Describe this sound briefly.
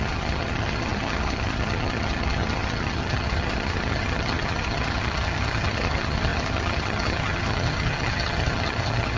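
Aircraft refuelling truck's engine and fuel pump running steadily while fuelling a jet, with an uneven low rumble.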